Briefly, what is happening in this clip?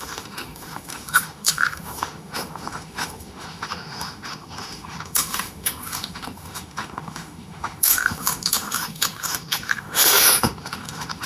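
Close-miked chewing and mouth sounds of a person eating sisig and rice by hand: irregular wet clicks and smacks, with a few louder crunches.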